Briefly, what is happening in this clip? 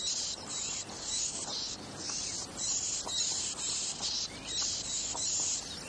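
Yellow warbler nestlings begging at the nest: high, hissy chirps that come in quick, irregular bursts over and over.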